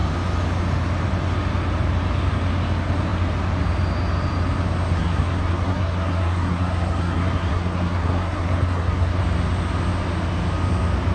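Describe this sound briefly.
A steady low mechanical hum of distant machinery, with no change in pitch or level.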